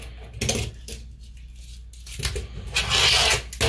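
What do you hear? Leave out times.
Fingerboard wheels rolling and scraping around a porcelain sink basin, broken by many sharp clacks as the little board lands and knocks against the ceramic.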